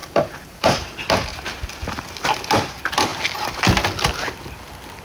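Bamboo being chopped: about eight sharp, irregular chopping blows that stop about four and a half seconds in.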